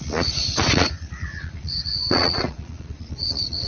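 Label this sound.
insect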